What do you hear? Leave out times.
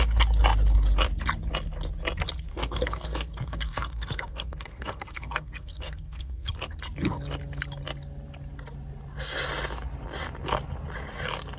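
Close-up chewing and crunching of seaweed salad eaten with chopsticks, crisp bites coming at irregular intervals.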